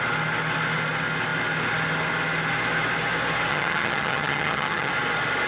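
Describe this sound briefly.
Electric motor running steadily off a pulsed back-EMF coil circuit, with a constant low electrical hum under the motor's whir.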